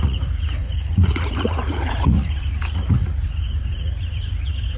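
Wooden rowing boat being pushed off a bank with a pole: three dull knocks against the hull about a second apart, the middle one loudest, over a steady low rumble. Faint chirping runs in the background.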